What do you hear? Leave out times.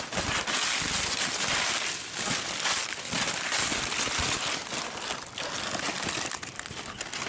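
Dry fallen leaves crunching and crackling as someone steps and pushes through leaf litter, a dense run of rough rustles with no pause.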